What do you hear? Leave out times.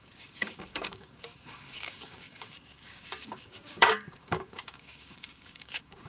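Metal spoons and knives scraping watermelon flesh off the rind, with irregular sharp clinks of metal against a stainless steel tray.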